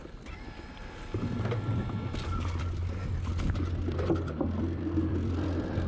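Trek Marlin 5 mountain bike ridden fast over a dirt trail: a steady low rumble of tyres and wind on the handlebar microphone that grows louder about one and a half seconds in, with scattered knocks and rattles from the bike over bumps.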